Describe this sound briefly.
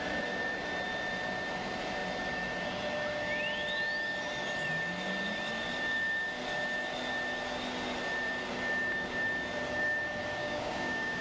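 CNC router with automatic tool changer running: a steady high-pitched spindle whine over motor noise.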